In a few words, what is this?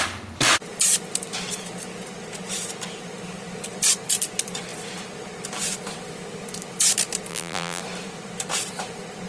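snare drum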